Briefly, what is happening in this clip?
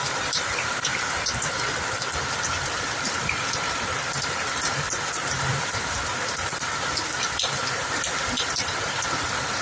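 Rain falling.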